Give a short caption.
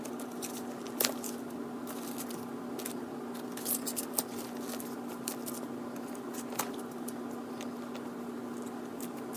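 Hands handling a new leather backpack: scattered light clicks and taps, with short bursts of crinkling from the tissue wrapped around its zipper pulls, over a steady low hum.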